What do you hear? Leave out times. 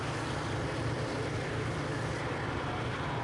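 Diesel commuter train going by and pulling away, its EMD F40PH diesel-electric locomotive at the rear working under power with a steady, loud engine drone over the rumble of the cars.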